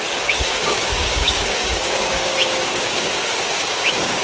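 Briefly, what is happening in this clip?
Small birds giving short, high chirps, scattered singly and in little clusters, over a steady outdoor hiss.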